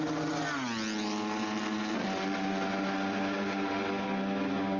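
Racing superbike engine at high revs passing by: its note drops in pitch as it goes past about a second in. It then holds a steady high note.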